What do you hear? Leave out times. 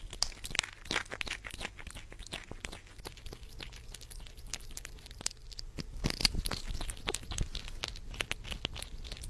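A bushbaby (galago) nibbling and chewing a small piece of food right at a clip-on microphone: a close, steady run of small crunching clicks and tearing sounds.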